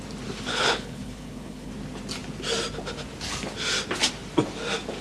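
A man panting and gasping heavily in ragged breaths, as if ill and in pain, with a couple of short knocks near the end.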